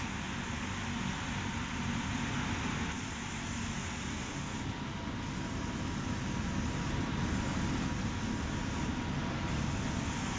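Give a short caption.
Rigid-box spotting and gluing machine running: a steady mechanical hiss and hum.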